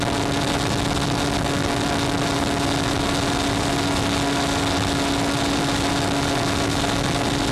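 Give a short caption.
Electric motor and propeller of an FPV model plane at steady cruise throttle, heard through the analog video link's audio: an unchanging drone with a constant hum and a hiss.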